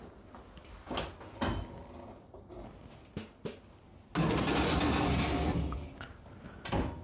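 A Siemens oven door being opened with clicks and knocks, a metal baking pan slid scraping onto the oven's wire rack as the loudest sound, then a couple of knocks near the end as the door is pushed shut.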